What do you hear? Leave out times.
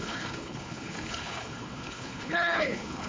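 People's voices in the background over a steady low rumble.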